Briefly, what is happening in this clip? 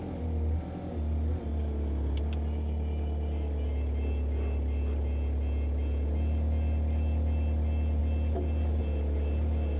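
A few scattered knocks and clatters.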